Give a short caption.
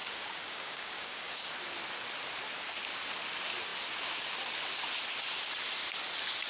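Steady outdoor hiss of water, like rain or running water.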